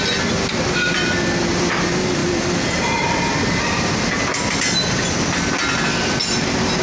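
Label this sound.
compressed air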